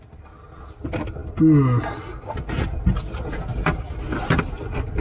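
Hands working at a camper van's cupboard: a run of light knocks, clicks and rustles from about two and a half seconds in, preceded by a short voiced grunt or murmur.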